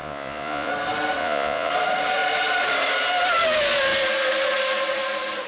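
A racing car's engine at high revs passes at speed down the straight. It grows louder, peaks about halfway through as it goes by, drops in pitch as it passes, and then fades.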